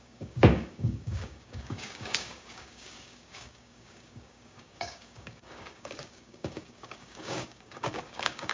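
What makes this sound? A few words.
seam iron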